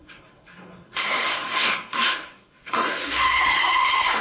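Cordless drill driving a screw into a wall plug through an aluminium U-profile. After a few shorter bursts of noise, it runs with a steady whine for about a second and a half near the end.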